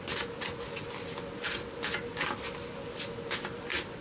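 A deck of tarot cards being shuffled in the hands: irregular soft clicks and flicks of cards sliding against one another, a dozen or so, with the sharpest just before the end.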